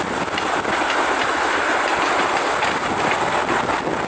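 Passenger train of private railroad cars rolling past, a steady sound of wheels on rail with light clicks about twice a second from the wheels crossing rail joints.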